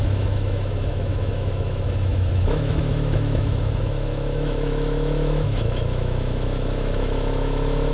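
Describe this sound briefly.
Kawasaki Ninja 500's carbureted parallel-twin engine, heard close to its twin-carburettor intake and exhaust, running under changing throttle.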